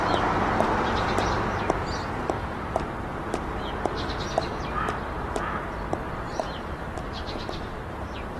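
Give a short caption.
Small birds chirping over a low outdoor hum.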